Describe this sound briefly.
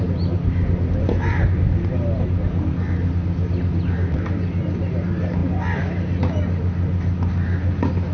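A tennis rally on a clay court.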